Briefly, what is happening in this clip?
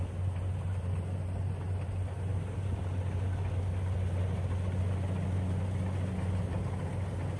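Kubota DC-70 Plus combine harvester running steadily under load as it cuts and threshes rice: a deep, even diesel engine drone with the noise of the cutting header and threshing mechanism over it.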